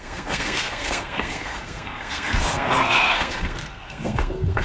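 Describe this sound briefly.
Handling noise from a handheld camera.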